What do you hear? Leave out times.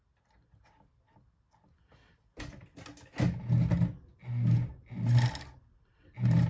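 Old Bonis Never Stop fur sewing machine run in short spurts, about eight in a row, as a missed stretch of seam is stitched over again.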